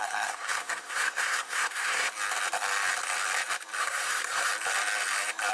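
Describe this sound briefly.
Wood lathe spinning a bark-on log bowl blank while a turning tool cuts into it.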